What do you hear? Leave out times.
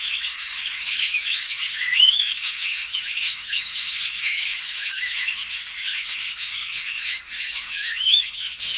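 A large flock of budgerigars chattering and warbling without a break, many short rising chirps overlapping.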